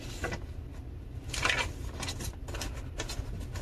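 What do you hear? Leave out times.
Paper pages of a handmade junk journal being turned by hand: a series of soft paper swishes and rustles.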